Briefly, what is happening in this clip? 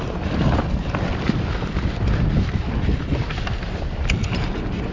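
Wind buffeting the microphone of a mountain bike rider going down a dirt trail, with steady rumbling from the tyres and occasional knocks and rattles from the bike over bumps.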